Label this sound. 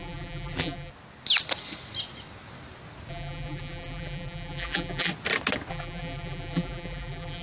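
rifle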